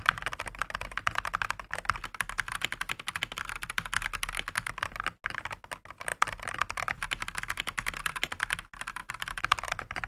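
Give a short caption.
Typing on a Redragon K668 full-size mechanical keyboard with lubed switches and stabilizers and thick PBT XDA-profile keycaps: a continuous run of rapid keystrokes.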